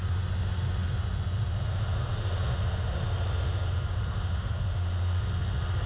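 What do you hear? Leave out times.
Rotax 503 two-cylinder two-stroke engine on an ultralight trike running at a steady cruise setting, its pusher propeller turning, with rushing airflow in flight.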